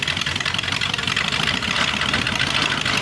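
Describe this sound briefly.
Engine of a 1947 Sudlow 14-foot hydroplane running steadily on its trailer out of the water, a fast, even beat of firing strokes.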